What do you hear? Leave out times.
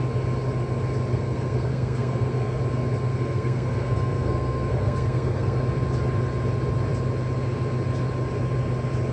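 Steady machine-like hum: a low drone with a thin constant high tone over a hiss, unchanging throughout.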